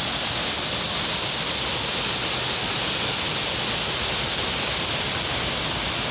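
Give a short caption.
Waterfall and rapids of a swollen river.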